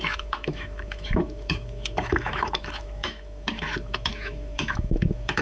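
A spoon stirring a thick mayonnaise-and-ketchup sauce in a bowl: irregular wet squelches and sharp clicks of the spoon against the bowl.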